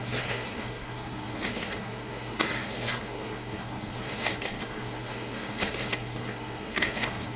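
A hand carving knife taking short scraping cuts into a wooden board, shaving off curls of wood: about a dozen irregular strokes, sometimes two in quick succession, with a louder cluster near the end. A steady low hum runs underneath.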